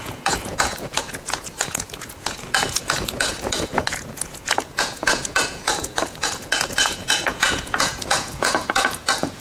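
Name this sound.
fork stirring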